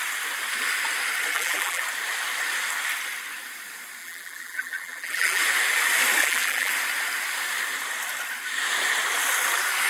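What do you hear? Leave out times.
Sea surf breaking on a sandy beach.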